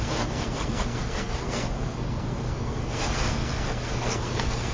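A steady low hum under a hiss, with a few soft, irregular scuffs and rustles of footsteps and a padded jacket.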